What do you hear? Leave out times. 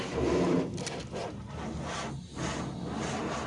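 High-pressure water jet of a self-service car wash hissing onto a car's body, the spray noise rising and falling as the wand sweeps.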